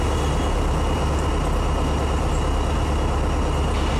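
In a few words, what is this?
locomotive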